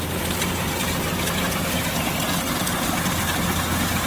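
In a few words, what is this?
combine harvester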